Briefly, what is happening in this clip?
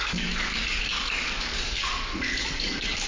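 Water running and splashing, mixed with rustling and a few low knocks from someone climbing a rusty metal ladder.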